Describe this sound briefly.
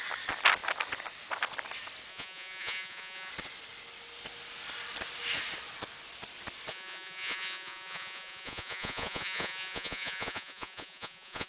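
Water fizzing in a small tank as the dissolving Sera Pond Algokill algae treatment releases streams of bubbles.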